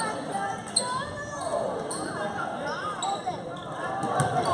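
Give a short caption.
A basketball bouncing on the gym floor during play, with many voices of players and spectators echoing in the hall.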